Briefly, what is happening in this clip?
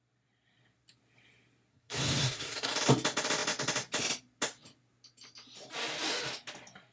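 A few sharp clicks, typical of a computer mouse.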